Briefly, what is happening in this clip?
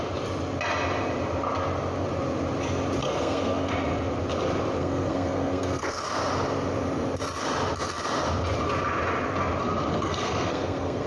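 Irregular metallic knocks and clinks as thin sheet-metal letter parts are tack-welded and handled on a metal workbench, over a steady hum.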